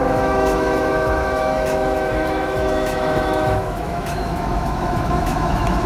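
A train horn sounding a long, held chord over the low rumble of a train running along the tracks below. The horn fades briefly about four seconds in, then sounds again more strongly near the end.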